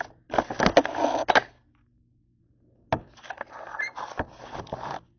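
Handling noise close to the microphone: rustling with a few sharp knocks as the camera is moved and bumped on a hard countertop, in two bursts about two seconds apart.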